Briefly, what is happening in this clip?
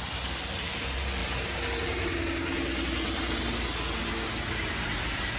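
Road traffic on a wet street.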